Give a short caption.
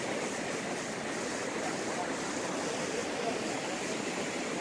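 Vernal Fall's white water rushing over its granite lip, heard up close from the brink: a steady, unbroken rush of falling water.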